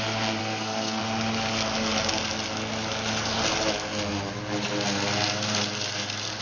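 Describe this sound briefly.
Homemade remote-control robotic lawn mower running with its electric mower motor humming steadily.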